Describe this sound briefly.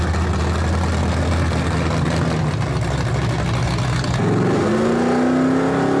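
Ford Mustang II drag car's engine rumbling at idle.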